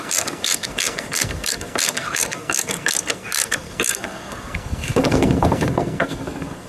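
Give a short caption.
Rear sight being screwed back onto a spring-piston air rifle.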